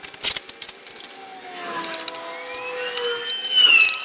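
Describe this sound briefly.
Cardboard strips being handled and set on a plastic-wrapped plywood board: scattered light knocks and clicks.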